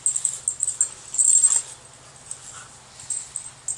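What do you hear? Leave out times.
Two dogs, an American Staffordshire terrier and a puppy, play-wrestling.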